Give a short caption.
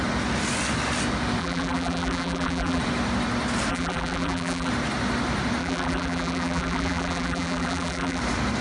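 Fire apparatus diesel engines running steadily under load, driving the pumps that feed hose lines and an aerial master stream.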